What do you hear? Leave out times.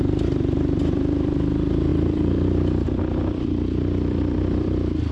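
A vehicle's engine running steadily under load as it climbs a rough, bumpy road.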